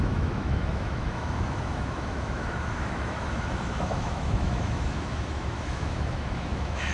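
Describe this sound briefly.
Steady low rumble outdoors as the BNSF stack train's diesel locomotives approach from a distance.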